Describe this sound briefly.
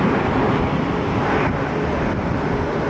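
Steady jet engine noise from an aircraft departing the airport, mixed with wind on the microphone.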